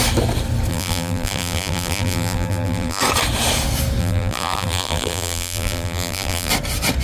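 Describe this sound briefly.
Steel shovel blade scraping and digging into a heap of sand, in irregular gritty scrapes and crunches.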